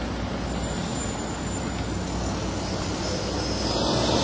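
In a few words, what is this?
background noise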